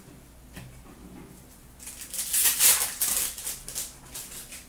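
Trading cards being handled and flicked against one another, a quick flurry of rustling and clicking about two seconds in that lasts a little over a second, then a few softer card sounds.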